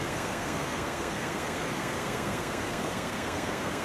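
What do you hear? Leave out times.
Steady rush of airflow over a camera mounted outside under the wing of a Cessna 205 in cruise flight at about 170 mph, an even noise with no change.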